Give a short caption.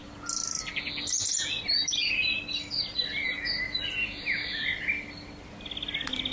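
Several small birds chirping and singing in overlapping short phrases.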